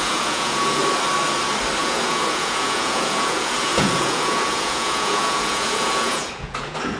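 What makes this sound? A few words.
vacuum cleaner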